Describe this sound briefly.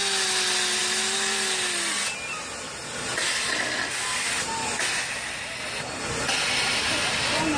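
A loud hiss that starts and stops in patches.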